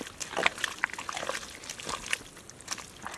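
Bare hands squelching and slapping through thick wet mud and muddy water, a quick irregular run of short wet squelches.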